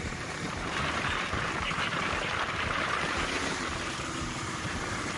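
The 5.3-litre LS V8 in a 1981 Miller jet boat running steadily under way, with a rush of water and spray from the jet's wake that grows louder about a second in.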